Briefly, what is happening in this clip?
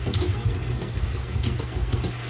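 Pen writing on paper at a desk.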